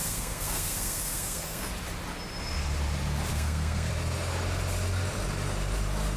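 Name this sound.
vehicle engine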